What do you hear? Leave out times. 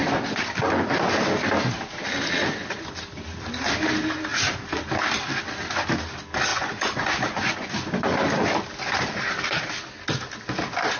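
Thin cardboard shoebox blanks being folded and stacked by hand at speed: a continuous run of quick, irregular slaps, snaps and rustles of card.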